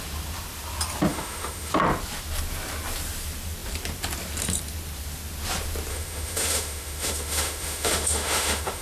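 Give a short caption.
Shoes being handled on a closet shelf.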